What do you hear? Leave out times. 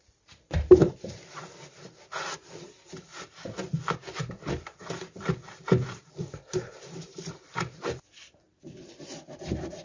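Bamboo toothbrush scrubbing grime out of the floor edge in a tight corner under a bathroom cabinet.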